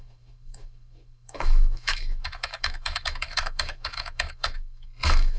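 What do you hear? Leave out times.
Typing on a computer keyboard: a few scattered key clicks.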